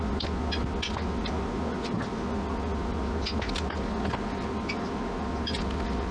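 A steady low hum with scattered light clicks and taps as a metal measuring cup and plastic syrup bottle are handled over a saucepan while corn syrup is poured.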